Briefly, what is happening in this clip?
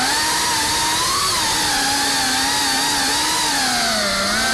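FPV quadcopter's brushless motors and propellers, heard from the onboard camera, whining loudly, the pitch rising and falling with the throttle as it flies.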